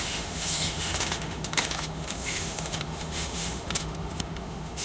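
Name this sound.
garbage truck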